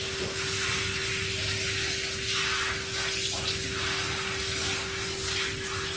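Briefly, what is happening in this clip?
Water spraying steadily from a garden hose nozzle onto a dog's legs and paws, splashing on the tile floor.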